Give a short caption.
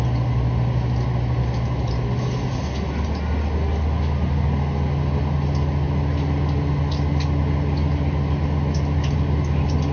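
Southern Class 171 Turbostar diesel multiple unit pulling away, heard from inside the carriage: the underfloor diesel engine drones steadily under power.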